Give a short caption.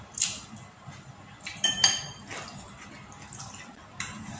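Metal spoon and fork clinking against ceramic plates and a bowl while eating, a few separate clinks.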